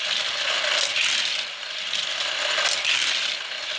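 A battery-powered Hot Wheels track booster whirs while coupled Hot Wheels Rapid Transit train cars lap a plastic oval track, rattling along it. About every two seconds there is a sharp smack as the train is flung through the booster's spinning wheels.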